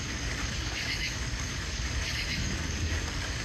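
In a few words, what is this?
crickets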